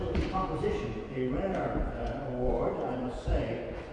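A man speaking, reading aloud.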